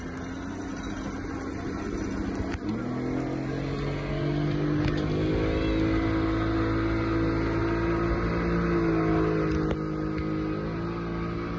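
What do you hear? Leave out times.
Speedboat outboard motor pulling away under power while towing a banana boat.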